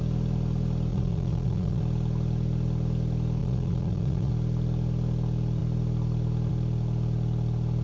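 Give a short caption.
Volkswagen GTI's turbocharged four-cylinder, fitted with a BorgWarner EFR 7163 turbo and a 3-inch turbo-back exhaust with race cat and no resonator, catching on a cold start.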